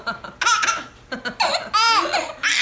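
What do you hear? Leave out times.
A baby laughing hard in several bouts of high-pitched laughter with short breaks between them.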